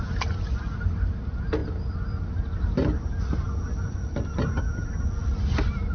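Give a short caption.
A flock of wild geese honking, a continuous chorus of many calls blending together. Several sharp clicks and knocks stand out.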